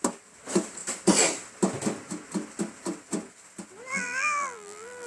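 Quick, even taps on the lid of a metal cookie tin played as a drum with a cat's paws, each tap ringing briefly; the tapping stops about three and a half seconds in. Then the cat gives one long, wavering meow.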